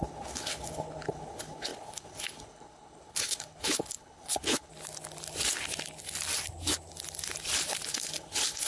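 Hands poking and squeezing a large mound of glossy slime mixed with clay, which gives off a series of sticky clicks and small pops. These are sparse at first and come thick and fast from about two and a half seconds in.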